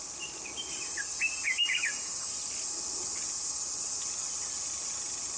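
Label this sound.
bulbul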